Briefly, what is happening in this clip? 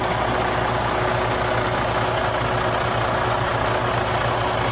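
2012 Freightliner Cascadia tractor's diesel engine idling steadily, heard close up at the open engine bay.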